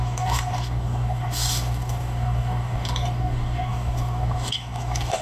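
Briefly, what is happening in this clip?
A spoon scraping and clinking against a sugar canister as sugar is scooped out and sprinkled.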